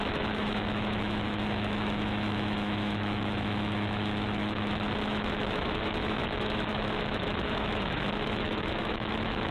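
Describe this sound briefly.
Model airplane's motor running steadily in flight, a hum holding nearly one pitch under a heavy rush of wind noise, heard from a camera mounted on the plane.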